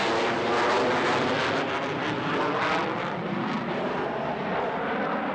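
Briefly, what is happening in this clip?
F/A-18 fighter jet's engines during a flyby.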